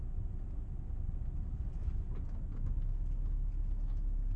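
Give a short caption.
Sailboat's inboard engine running at low speed while manoeuvring into a marina berth, a steady low drone.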